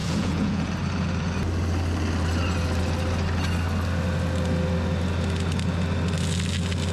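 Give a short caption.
Heavy earthmoving machine's engine running steadily with a constant low hum.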